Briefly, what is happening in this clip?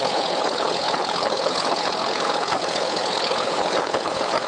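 Inboard diesel engine of a wooden abra water taxi running steadily under way, with water rushing along the hull.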